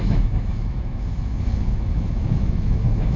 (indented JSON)
{
  "title": "Zhubei, Hsinchu - On the train",
  "date": "2013-02-08 18:46:00",
  "latitude": "24.85",
  "longitude": "121.01",
  "altitude": "26",
  "timezone": "Asia/Taipei"
}